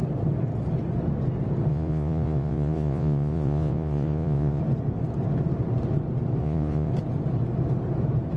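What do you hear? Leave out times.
Steady in-flight cabin noise of an Airbus A330-200 airliner: a constant low rumble of engines and airflow. Faint crinkles of plastic food and cutlery wrappers being handled come through it here and there.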